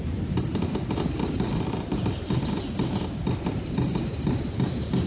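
Water dripping from the bottom of a small tube packed with organic-matter soil into a cup below, as the poured water drains through the soil column. It is a rapid, even run of small drips, about three a second, that starts about half a second in.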